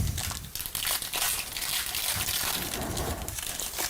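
Foil trading-card pack wrapper crinkling and tearing as the pack is opened: a faint, irregular run of crackles.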